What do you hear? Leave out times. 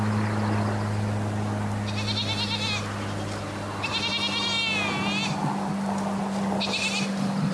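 Goats bleating, several calls in a row with wavering pitch.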